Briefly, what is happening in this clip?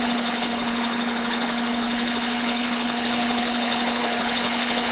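A steady low hum held at one pitch, with faint hiss beneath it and no other events.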